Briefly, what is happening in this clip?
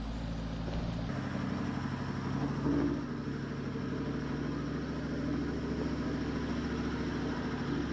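Four-wheel-drive engines working and revving up and down as the vehicles crawl up a steep, rocky track, with frequent knocks and crunches from the stones under the tyres.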